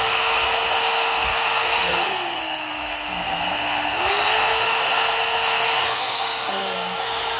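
One-step hair dryer brush running: a steady motor whine over rushing air. The motor drops to a lower speed about one and a half seconds in and climbs back up about three and a half seconds in as the speed setting is changed.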